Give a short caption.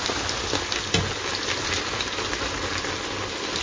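Shredded cabbage and beaten egg omelette mixture sizzling and crackling in hot oil in a frying pan.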